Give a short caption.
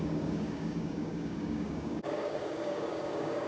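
Ribbon-burner gas forge running, freshly lit, with its combustion-air blower fan: a steady rush of burning gas and fan whir.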